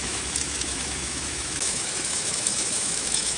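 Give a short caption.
Wood campfire crackling over a steady hiss.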